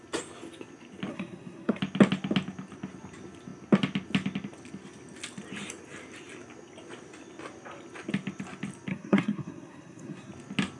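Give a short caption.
A man chewing a mouthful of rice and pork.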